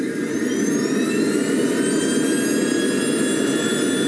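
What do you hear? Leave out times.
Small model jet turbine engine starting on its test stand.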